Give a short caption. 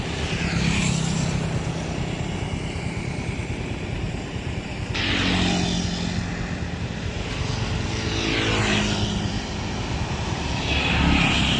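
Road traffic: heavy trucks and other vehicles driving past, their engine sound swelling and fading one after another.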